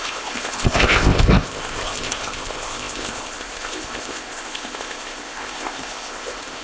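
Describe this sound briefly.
Small brook running over rocks, a steady rush of water.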